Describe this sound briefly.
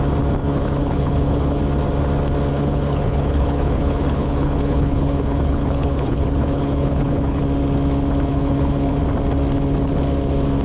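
125cc motorcycle engine running at a steady cruising speed, its hum even and unchanging, over a steady rush of riding noise.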